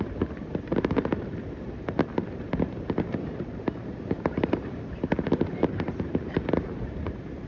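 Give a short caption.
A fireworks finale barrage: many aerial shells burst in quick succession, so sharp booms and cracks overlap without a break over a continuous rumble.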